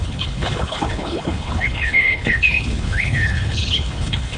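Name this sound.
bird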